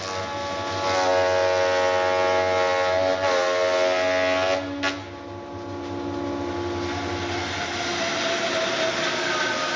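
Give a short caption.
Woodworking jointer cutterhead running and planing the bark side of a walnut log.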